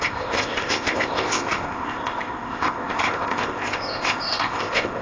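A hand ratchet clicking in short, irregular runs as cam-cap bolts are undone on a Honda VFR800 VTEC engine.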